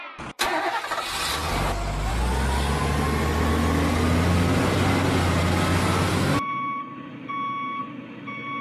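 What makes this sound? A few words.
truck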